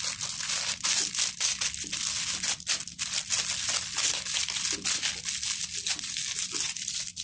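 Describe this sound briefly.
Plastic cling film crinkling and rustling as hands wrap it around a bunch of parsley. Scattered rustles come first.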